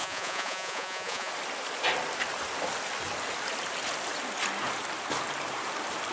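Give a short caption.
Rushing water of a mountain stream, a steady even rush.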